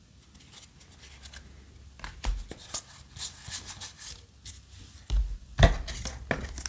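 Yu-Gi-Oh! trading cards being handled: cards slide and scrape against each other in short bursts as a stack is flipped through. Near the end come two soft thumps as the cards are set down and the cardboard booster box is reached into.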